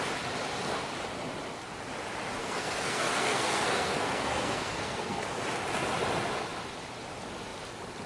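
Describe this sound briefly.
Small surf waves breaking and washing up a sandy beach.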